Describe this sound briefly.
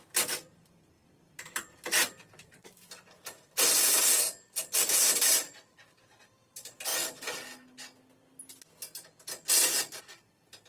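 Irregular clanks, clicks and rattles of tools and metal parts being handled while taking apart a utility vehicle.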